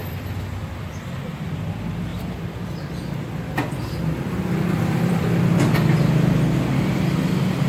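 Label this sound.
cat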